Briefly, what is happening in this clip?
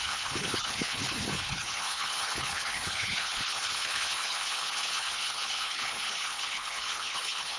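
Small model train running along garden railway track.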